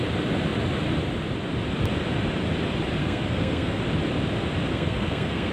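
Steady, unbroken rush of water spilling over a river weir.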